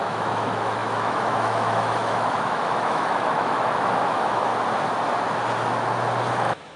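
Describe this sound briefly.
Steady motor-vehicle noise with a constant low engine hum.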